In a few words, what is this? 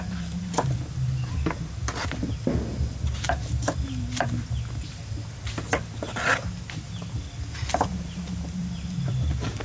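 chopping knife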